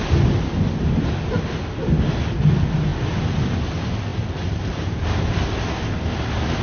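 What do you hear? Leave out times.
Storm wind in 60+ mph gusts and driving rain beating on a sailboat's clear vinyl cockpit enclosure: a steady, loud rush of noise.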